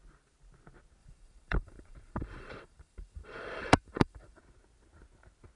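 Handling noise from an action camera carried while walking: irregular knocks and sharp clicks, with two brief rustling hisses in the middle.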